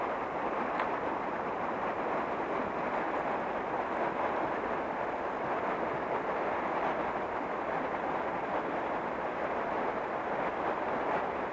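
Steady rushing of fast river water running over shallow rapids, an even noise that does not change.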